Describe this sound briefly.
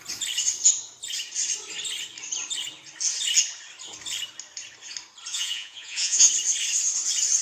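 Budgerigars chattering and warbling in a rapid, continuous stream of high chirps and short squawks, with brief pauses.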